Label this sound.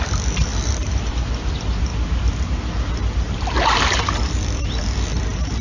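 water splash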